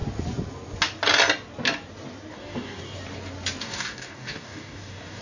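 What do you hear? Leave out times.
Metal parts and hand tools clinking and clattering during hand work on an outboard motor.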